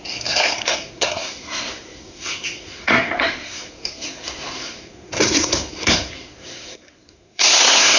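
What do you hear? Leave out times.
Crisp tea biscuits snapped by hand and dropped into a plastic chopper bowl: a string of sharp cracks and clatters with pauses between.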